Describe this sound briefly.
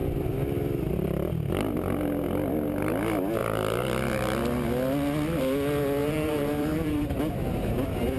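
Dirt bike engine heard close up from a camera mounted on the bike, revving up and down repeatedly as the rider accelerates, shifts and backs off through the track's turns and straights.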